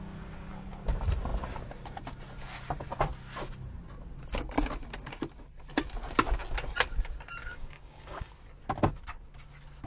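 Jeep Wrangler JK soft top being unlatched at the windshield header and folded back by hand: a run of irregular clicks, knocks and rattles from the latches and top frame, over a low steady hum.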